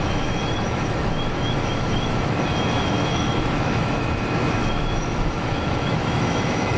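Steady loud rumble of a fire truck's engine running at working speed to pump water up the aerial ladder to its nozzle, with thin steady high tones over it and a few short high chirps.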